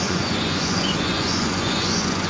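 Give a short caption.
Outdoor insect chorus.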